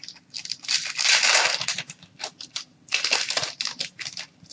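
Plastic trading-card packaging crinkling and rustling as cards are handled, in a run of short scratchy bursts with a longer one about a second in.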